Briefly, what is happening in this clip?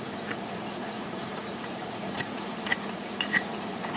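Scissors trimming deer-hair dubbing on a fly in a vise: scattered soft snips and clicks at irregular intervals, a couple standing out louder, over a low steady hum.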